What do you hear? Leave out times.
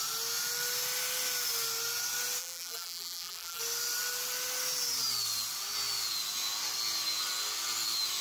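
Handheld power sander with a disc sanding jujube wood, running with a high whine that wavers in pitch as it is pressed and moved over the surface.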